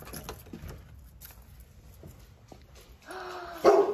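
Keys jingling and clicking in a front-door deadbolt lock as it is unlocked, a few sharp small clicks. Near the end a dog starts whining, a high steady whine that gets suddenly louder at the very end.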